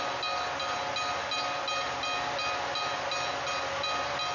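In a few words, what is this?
crossing bell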